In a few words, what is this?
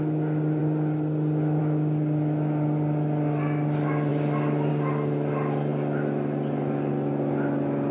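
dog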